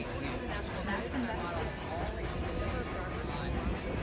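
Several soundtracks playing over one another: overlapping voices mixed with a steady low rumble of moving vehicles, none of it clearly separable.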